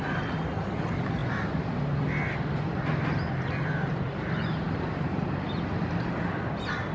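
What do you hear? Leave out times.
Birds calling in short repeated calls over a steady low hum and a bed of outdoor background noise.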